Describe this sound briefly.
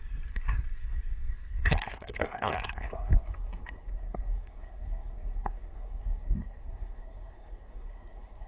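Mountain stream running steadily over rocks, with a low rumble underneath.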